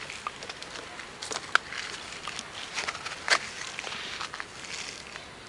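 Footsteps crunching irregularly over dry grass and loose stony ground, with scrapes and crackles, and two sharper clicks about two and nearly three and a half seconds in.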